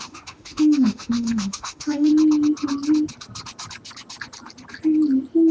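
A felt-tip marker scribbling on paper in quick back-and-forth strokes, several a second, as an area is coloured in. A voice hums a few short notes over it at times.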